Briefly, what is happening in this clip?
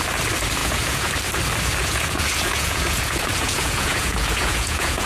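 Wet clay squishing and patting under bare hands as it is packed around the lid of a clay pot to seal it, over a steady crackling patter of small clicks.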